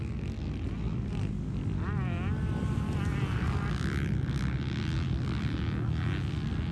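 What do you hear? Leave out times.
Several dirt bike engines on a motocross track, revving up and down as riders accelerate over jumps, their pitch rising and falling in waves.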